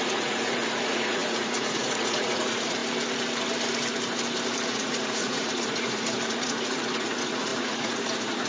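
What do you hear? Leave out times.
Spiced yogurt curry gravy boiling in a non-stick kadai, a steady bubbling hiss over a steady low hum.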